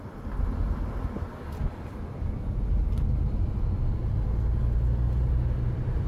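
Car engine and road noise heard from inside the moving car, a steady low drone that grows louder about two and a half seconds in.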